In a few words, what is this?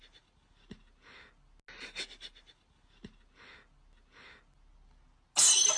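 cat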